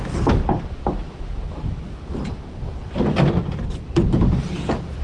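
Hard plastic items knocking and clattering as salvaged junk, including a vacuum cleaner with its corrugated hose, is shifted around in a pickup truck bed. A cluster of knocks comes at the start and another about two and a half seconds in.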